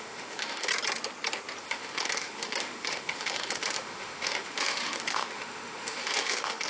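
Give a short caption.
LEGO Great Ball Contraption module running: small plastic balls rolling and dropping along plastic ramps and girders in a stream of irregular clicks and rattles, over the steady clatter of the module's gears.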